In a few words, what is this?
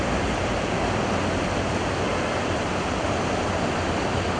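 river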